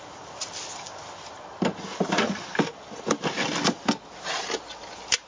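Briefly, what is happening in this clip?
Small wooden drawers of a pine storage unit being slid open and pushed shut, wood scraping along the runners with sharp knocks as drawers hit home, many times over.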